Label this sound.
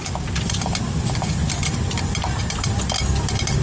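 plastic handling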